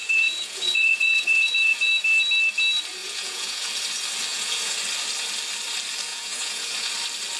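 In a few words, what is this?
thermometer alarm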